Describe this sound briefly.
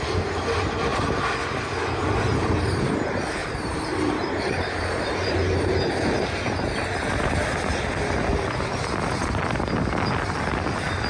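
Freight train of autorack cars rolling past on a curve: a steady rumble and rattle of wheels on rail with occasional clanks, and short squeals of wheel flanges now and then. Wind buffets the microphone.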